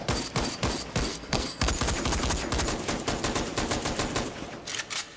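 Rapid automatic rifle fire in long bursts of closely spaced shots, cutting off about five seconds in and leaving a fading tail.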